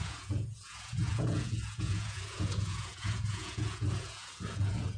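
Felt whiteboard duster rubbing back and forth across a whiteboard, wiping off marker writing in a quick run of strokes.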